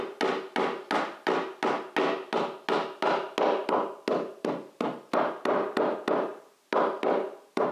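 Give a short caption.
Rubber mallet tapping an IKEA Expedit particleboard shelf panel down onto wooden dowels.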